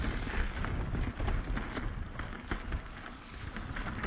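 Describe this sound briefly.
Mountain bike descending a wet, muddy trail at speed: a steady rush of tyres on dirt and wind on the microphone, with repeated knocks and rattles from the bike over roots and bumps.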